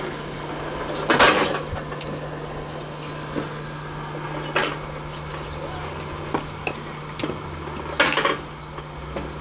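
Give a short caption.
Firewood processing machine running with a steady motor hum.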